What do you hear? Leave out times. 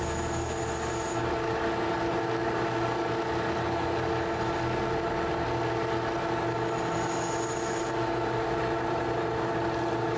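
Lathe running steadily: a constant machine drone made of several steady tones.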